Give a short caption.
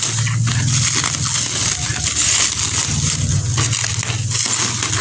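Clear plastic stretch wrap crinkling and tearing as hands pull it off a parcel in a plastic mailer bag, a continuous uneven crackle with sharper rips now and then. A low hum comes and goes underneath.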